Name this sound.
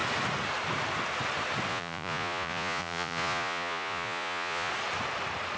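lake waves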